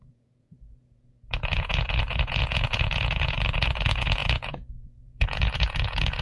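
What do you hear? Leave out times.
Fast typing on a GMK67S mechanical keyboard with Gateron Ultra Glory Pro Yellow switches and Womier double-shot PBT keycaps.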